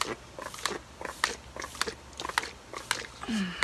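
Makeup setting spray being pumped onto the face: an irregular run of short clicks and brief hisses from the pump bottle, with one short hiss a little after three seconds in.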